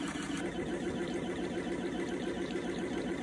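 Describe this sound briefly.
Gold shaker table running: its drive mechanism and vibrating deck make a steady, fast mechanical rattle, with water washing over the deck.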